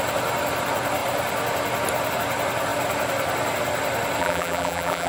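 Milling cutter on a horizontal spindle taking a steady cut along the edge of a steel block, a constant machining noise with the machine's drive running underneath.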